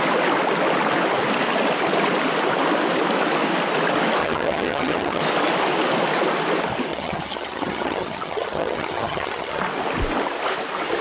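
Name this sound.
stream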